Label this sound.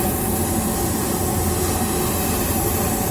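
airbrush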